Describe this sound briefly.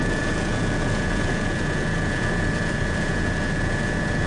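Helicopter cabin noise in flight: a steady drone of the engine and rotors with a high, constant whine on top.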